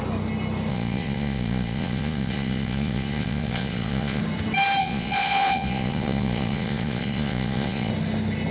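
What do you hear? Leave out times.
Miniature amusement train running.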